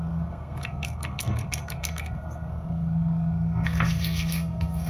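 A quick run of small plastic clicks from handling and pumping a skincare serum bottle, then a short soft rustle of palms rubbing the serum onto skin, over a faint steady hum.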